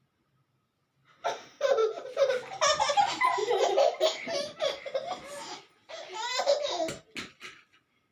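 Hearty laughter in a long fit that starts about one and a half seconds in, then breaks off and comes back in a shorter burst near the end.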